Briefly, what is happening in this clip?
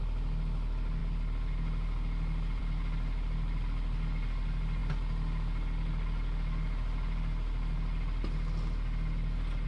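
Kubota U10 mini excavator's diesel engine running steadily.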